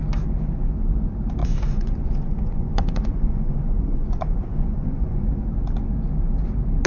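Computer keyboard keys tapped a few times, scattered sharp clicks spread out rather than fast typing, over a steady low background hum.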